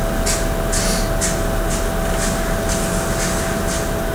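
Steady classroom room tone: an even hiss with a faint constant hum and soft, regular high-pitched puffs, with no other event.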